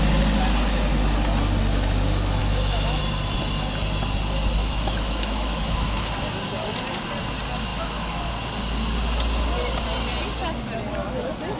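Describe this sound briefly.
City street ambience: a steady low rumble, from traffic or wind on the camera microphone, under the voices of passers-by.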